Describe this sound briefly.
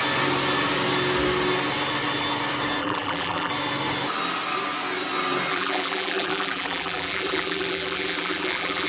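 iRobot Roomba s9+ robot vacuum running.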